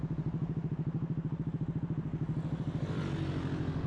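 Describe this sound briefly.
Road traffic: a steady motor-vehicle engine drone.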